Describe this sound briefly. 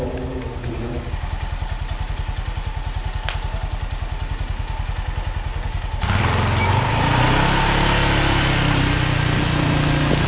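Quad ATV engine running close by, towing a roping dummy sled.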